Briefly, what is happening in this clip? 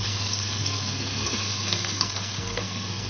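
Thin slices of beef frying with red onion, red bell pepper and garlic in a nonstick wok: a steady sizzle, with light clicks as chopsticks turn the meat. A steady low hum runs underneath.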